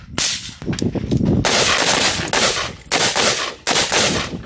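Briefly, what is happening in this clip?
Gunfire from several shooters on a firing line with AR-style rifles and handguns.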